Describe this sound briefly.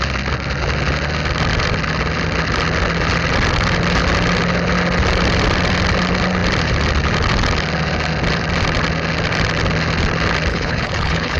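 Motorbike engine running steadily while riding, under an even rushing noise.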